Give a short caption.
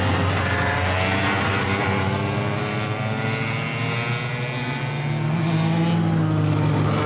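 Go-kart engines running on a track, with karts passing and the engine pitch falling and rising.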